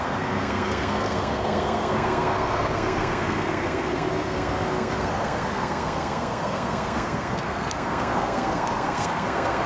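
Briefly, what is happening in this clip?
Steady road traffic passing close by: car and bus engines and tyre noise.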